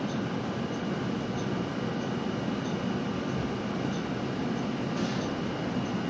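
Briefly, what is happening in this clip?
Steady cabin noise of a 2020 Nova Bus LFS city bus under way, engine and road rumble with a few sharp clicks from the body.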